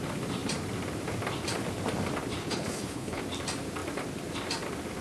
Rain falls on the sunroof while a clock ticks and a dog sleeps.
Kensington, CA, USA